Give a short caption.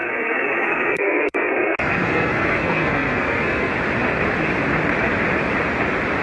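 Shortwave receiver hiss: steady 40-meter single-sideband band noise with no readable signal in it, the weak calling station lost below the noise.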